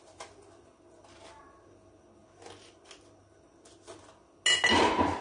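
A kitchen knife scoring and cutting into a pomegranate's rind over a ceramic plate, with light clicks and scrapes. About four and a half seconds in comes a sudden, much louder clatter and crackle that lasts about a second and a half, as the pomegranate is pulled apart by hand.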